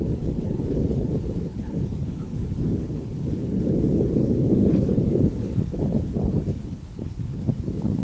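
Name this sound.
hound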